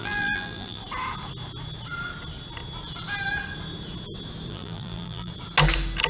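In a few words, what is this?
air rifle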